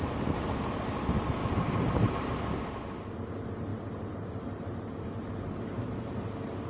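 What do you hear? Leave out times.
A ScotRail diesel multiple unit rumbling along the platform, its engine and wheels making a steady drone broken by irregular low thumps.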